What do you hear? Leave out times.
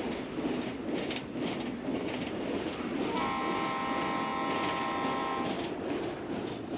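Toy electric train with a Santa Fe diesel locomotive running past on model track: a steady rumble and clatter of wheels on the rails.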